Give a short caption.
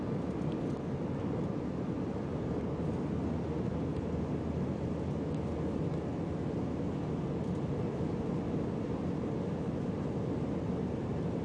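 Steady cabin noise of an Airbus A320-family jet in flight, heard from a window seat over the wing: the even, deep roar of the jet engines and rushing airflow, with a faint thin steady tone above it.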